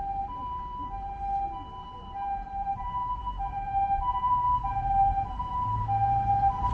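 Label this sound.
ambulance siren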